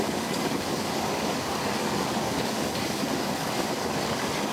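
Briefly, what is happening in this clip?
An uncontrolled jet of water from a sheared high-pressure fire hydrant, a steady loud rushing spray.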